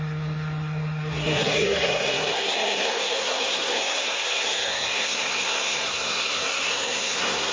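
Electric motorcycle's rear wheel being spun up in place by its electric drive through the chain: a whine that rises steadily in pitch from about one and a half seconds in, over a steady rushing noise from the spinning tire.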